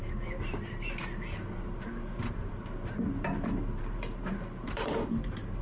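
Metal clinks and knocks from hands and a tool working the supply-line and fill-valve fittings under a toilet tank, loosening the old ball cock. There are a few sharp knocks about two and a half seconds in and the loudest one about four and a half seconds in, over a steady low hum.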